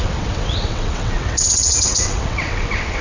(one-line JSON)
{"title": "Foxley Woods, Foxley, Dereham, UK - Birds in Foxley Woods by Ali Houiellebecq", "date": "2020-06-17 12:00:00", "description": "Walking through some dry grass to listen to birds in the trees during a warm, sunny day in June during the Covid-19 Lockdown in Norfolk in the UK. Recording made by sound artist Ali Houiellebecq.", "latitude": "52.76", "longitude": "1.04", "altitude": "55", "timezone": "Europe/London"}